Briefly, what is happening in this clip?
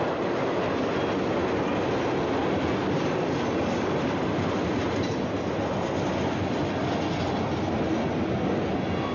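Freight cars (tank cars, covered hoppers and autoracks) rolling past: steady rumble of steel wheels on the rails with the clickety-clack of wheels passing over rail joints.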